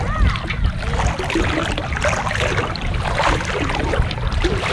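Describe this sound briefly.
Shallow water sloshing and splashing around a person's legs as they wade through it, in uneven rushes, over a steady low rumble.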